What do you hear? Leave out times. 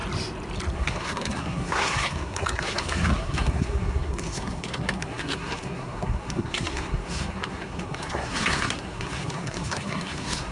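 Sea water lapping and sloshing against the side of a small wooden outrigger boat, with scattered small knocks and clicks from the boat.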